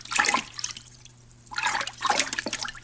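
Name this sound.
water splash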